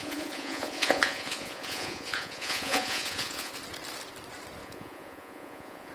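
Cardboard boxes and plastic packaging being handled, with a few soft clicks and rustles under low, indistinct voices; it settles to a quiet background in the last second.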